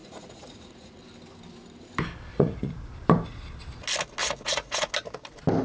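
Small metal hardware, a bolt and spacer, clicking and clinking in the hands as it is fitted through a stained wooden arm. After a quiet start come a few sharp clicks, then a quicker cluster of clinks near the end.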